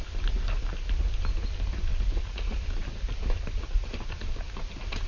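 Running footsteps of several trail runners on a cobbled uphill ramp: quick, uneven shoe strikes on stone over a steady low rumble.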